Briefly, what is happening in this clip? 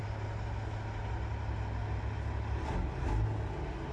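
Heavy diesel trucks rumbling past.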